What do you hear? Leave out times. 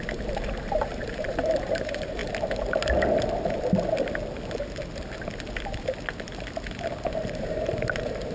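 Muffled underwater sound through a GoPro camera's waterproof housing: a low wash of water that swells and fades, with scattered sharp clicks.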